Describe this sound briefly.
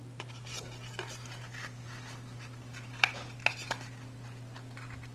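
Small jewelry items and a small box being handled and put away: scattered light clicks and rustles.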